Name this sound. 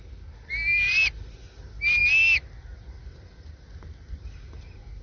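kite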